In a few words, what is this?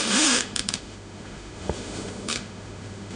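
cable tie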